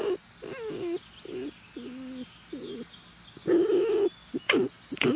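Pet red fox making a run of short, whiny cooing calls that waver up and down in pitch, two of them longer, about two and four seconds in.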